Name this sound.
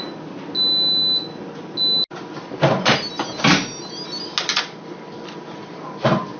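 pressure cooker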